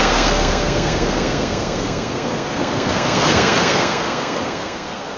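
Ocean surf washing in, a surge at the start and another about three and a half seconds in, then fading away.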